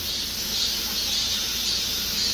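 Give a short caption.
Steady chorus of insects shrilling, a rapid high-pitched pulsing that carries on without a break.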